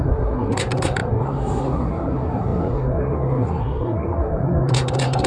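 Canon EOS 6D Mark II DSLR shutter fired in two rapid bursts: a short run of clicks about half a second in and a longer run near the end, over a steady low background rumble.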